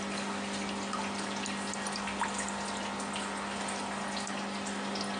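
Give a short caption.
Agarwood oil distillation equipment: water running and dripping over a steady low hum.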